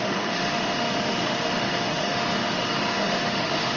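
Steady background buzz in the room: an even hiss with a few steady hum tones running through it.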